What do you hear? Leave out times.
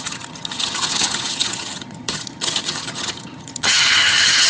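Helium hissing steadily from a helium tank's nozzle into the Air Swimmers shark's plastic envelope as it inflates.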